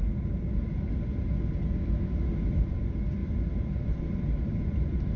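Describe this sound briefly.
Jet airliner engines heard from inside the passenger cabin: a steady, loud low rumble with a constant whine above it.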